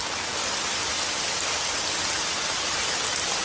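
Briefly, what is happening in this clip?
Heavy rain on a window: a steady, even hiss with scattered sharper ticks of single drops.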